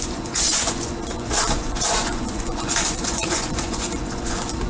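A trading-card pack wrapper crinkling and tearing as it is ripped open by hand, in several short rustling bursts, the loudest about two seconds in.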